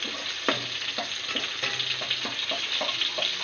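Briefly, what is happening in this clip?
Minced garlic and chicken breasts sizzling in hot oil in a nonstick pan, the garlic being fried toward brown.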